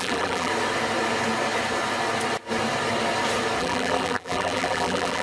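An electric power tool's motor running steadily, with a hiss of air. It drops out abruptly twice for a moment and comes straight back.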